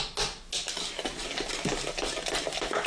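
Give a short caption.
A spoon stirring thick cornbread batter in a plastic mixing bowl.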